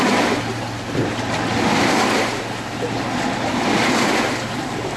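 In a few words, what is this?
water waves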